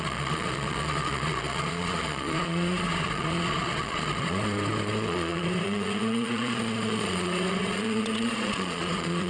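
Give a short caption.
Off-road mini buggy engine racing on a dirt track, its pitch rising and falling again and again as the throttle is opened and backed off, over a steady rush of noise from the other buggies' engines close by.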